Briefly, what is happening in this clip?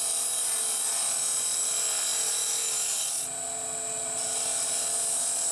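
Wood lathe running with a steady whine while a turning gouge cuts a small wooden spinning-top body.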